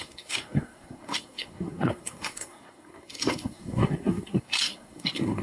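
Cookie scoop scraping chocolate chip cookie dough out of a mixing bowl, with scattered clicks and soft knocks as the scoop is worked and the dough balls are set down on a parchment-lined sheet pan.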